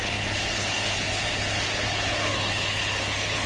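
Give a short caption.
Hydrovac excavator's vacuum system running: a steady drone with a high whine over it as the suction hose draws mud and water out of the excavation.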